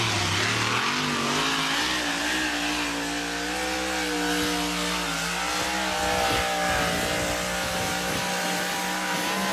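An engine revving up over about two seconds, then running at steady high revs.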